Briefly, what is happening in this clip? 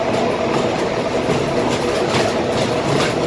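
Cabin noise of a Scania K320IA city bus under way: steady engine and road noise with a steady hum, and clicks and rattles from the body now and then.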